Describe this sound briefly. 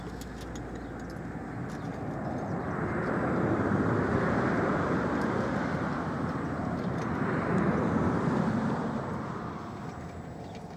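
Road traffic passing.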